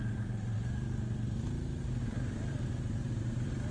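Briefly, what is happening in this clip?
ATV engine running steadily at low trail speed, its pitch rising and falling slightly as the throttle changes.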